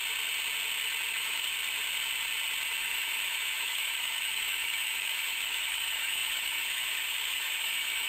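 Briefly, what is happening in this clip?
Motor-driven car jack running steadily under load, its gear drive making a continuous, even, high-pitched whirr as it slowly raises a standing person.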